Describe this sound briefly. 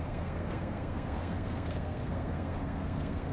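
Inside a bus cabin: the steady low drone of the bus's engine under way, mixed with road rumble.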